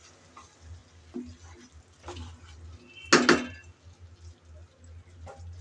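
Wooden spatula stirring thick, nearly dry rice-and-lentil khichuri in a pan: soft, scattered scrapes and pats, with one louder clack against the pan about three seconds in. A faint steady low hum lies underneath.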